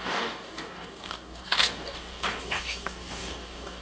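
Scissors cutting through a notebook page in a handful of short snips at uneven intervals.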